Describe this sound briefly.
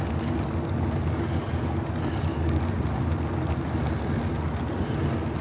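Steady wind rush on the microphone with the rolling noise of a bicycle ride, unchanging throughout.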